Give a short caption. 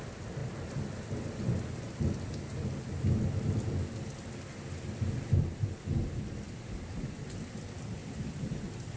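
Heavy rain falling steadily through a thunderstorm.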